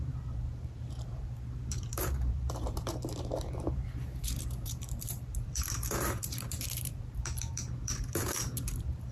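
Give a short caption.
Pennies dropped one at a time through the slot of a piggy bank already heavy with coins, each landing with a short clink on the coins inside.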